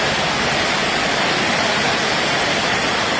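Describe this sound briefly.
Heavy cyclone rain pouring steadily on trees and ground, a dense even hiss.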